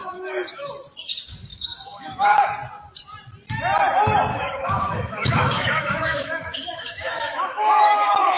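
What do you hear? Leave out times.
A basketball bouncing on a hardwood gym floor during live play, with players and coaches calling out on the court and their voices echoing in the gymnasium.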